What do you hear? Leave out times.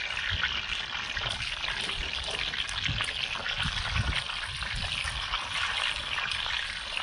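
Fish frying in a pan over a camp stove, a steady crackling sizzle with a few low knocks.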